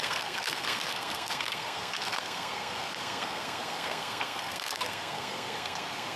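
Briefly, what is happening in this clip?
Aluminium foil packet crinkling as it is opened and prodded on a campfire grate, with scattered sharp crackles and pops over a steady hiss.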